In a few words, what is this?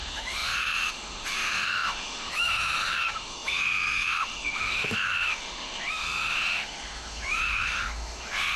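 chimpanzee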